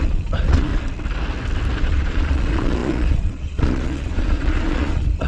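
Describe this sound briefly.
Giant Trance mountain bike rolling fast down a dirt trail: tyre and ride noise under heavy wind rumble on the action camera's microphone, with several sharp knocks as the bike rattles over bumps.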